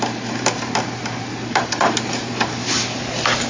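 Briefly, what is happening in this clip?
Plastic LEGO pieces clicking and tapping as fingers handle the hinged ramps at the back of a LEGO flatbed. Irregular light clicks, with a few sharper ones.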